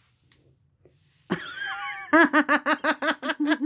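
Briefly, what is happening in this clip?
A woman giggling close to the microphone.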